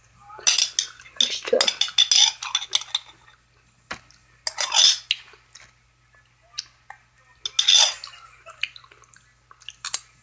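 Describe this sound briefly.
A spoon clinking and scraping in short, scattered bursts as pickled jalapeño slices are eaten from a jar.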